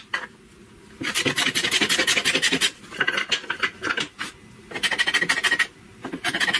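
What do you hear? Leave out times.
A small hand plane shaving a narrow strip of wood in repeated strokes.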